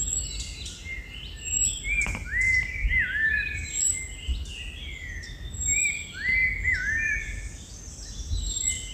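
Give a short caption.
Several birds calling and chirping.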